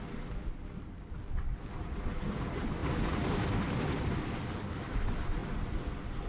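Sea waves breaking and washing over rocks at the shore, with a wave crashing close by about halfway through. Wind buffets the microphone with a gusty rumble.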